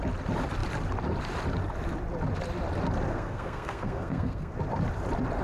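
Choppy river water splashing and lapping irregularly against a kayak's hull, with wind buffeting the microphone.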